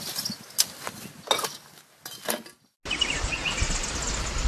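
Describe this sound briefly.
A shovel scraping and striking dry dirt and ash several times. After a brief silence comes a steady low wind rumble, with birds calling over it.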